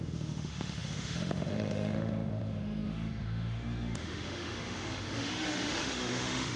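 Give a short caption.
Dirt bike engines revving and passing by several times, the pitch rising and falling with each pass.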